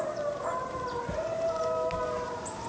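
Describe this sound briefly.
Coyotes howling in a chorus: several long, overlapping, wavering howls at once, with faint bird chirps.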